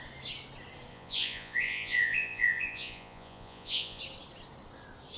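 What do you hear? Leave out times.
Songbirds chirping and singing.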